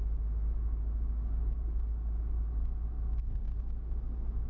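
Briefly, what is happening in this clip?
Steady low rumble inside the cabin of a 2013 Subaru WRX driving slowly: its turbocharged 2.5-litre flat-four engine running at low revs, with road noise.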